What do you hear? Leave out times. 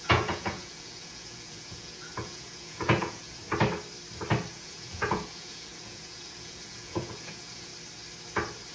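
Kitchen clatter: irregular sharp knocks and clinks of pots, dishes and utensils being handled, about fifteen separate strikes spread through, over a steady low hum.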